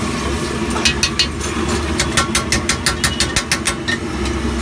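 Metal spatula striking an iron wok: a few sharp taps, then a quick regular run of about seven taps a second, over a steady low rumble.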